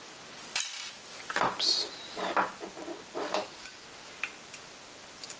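Clicks, light clattering and scraping as a laptop hard-drive caddy and its parts are handled and fitted into an opened laptop's drive bay. A sharp click comes about half a second in, a busy stretch of rattling follows over the next few seconds, and a few single clicks come after that.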